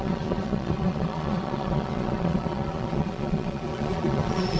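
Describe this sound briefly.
Wind buffeting the microphone of a moving motorcycle.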